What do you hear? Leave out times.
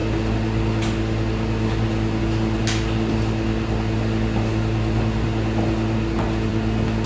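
Steady low electrical hum, with a few faint, soft clicks.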